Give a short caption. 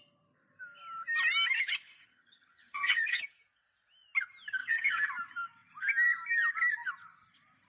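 Black-naped oriole calling.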